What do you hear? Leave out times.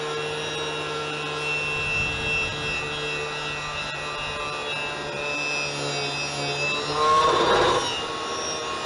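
Power tool running steadily while scraping and rubbing rust and dirt off a Corvette C3 suspension part.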